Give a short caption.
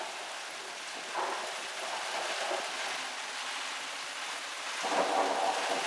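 Heavy rain falling steadily, with several rolls of thunder over it.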